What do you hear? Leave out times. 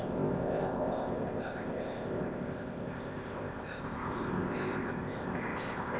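Soundtrack of a dance film.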